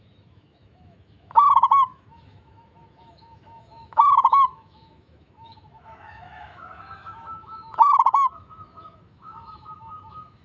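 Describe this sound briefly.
Zebra doves (perkutut) cooing.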